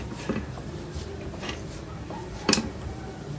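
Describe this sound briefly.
Hands kneading, pressing and stretching fluffy pink cloud slime, giving a series of sharp sticky pops and clicks, about five.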